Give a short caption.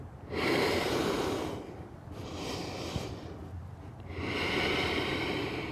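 A woman breathing slowly and audibly while holding a yoga pose.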